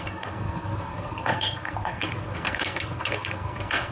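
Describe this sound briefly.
Covered stainless steel cooking pot on the stove with mussels steaming inside: irregular clicking, ticking and rattling of the glass lid, with a few louder knocks, over a faint steady hum.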